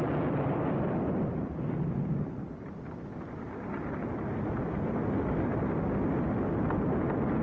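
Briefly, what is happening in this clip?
Demolition of high-rise apartment blocks with explosive charges.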